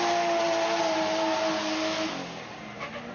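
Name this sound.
drift car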